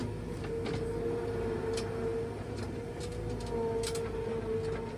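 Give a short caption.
Wood-Mizer LT35 portable sawmill running, a steady machine hum with a wavering whine and a few scattered clicks.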